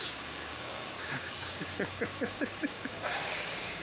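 A man laughing, a quick run of about seven short "ha" bursts about halfway through, followed by a breathy exhale, over a steady low hum.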